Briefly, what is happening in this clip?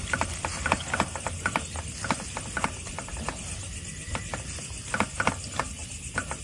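Silicone spatula stirring and scraping rice vermicelli and vegetables in a steel wok, making rapid irregular clicks and taps against the metal, over a faint sizzle of the food frying.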